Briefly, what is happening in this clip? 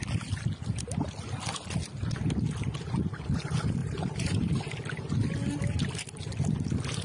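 Wind buffeting the microphone with water lapping against a small fishing boat's hull: an uneven low rumble, with a few light clicks scattered through it.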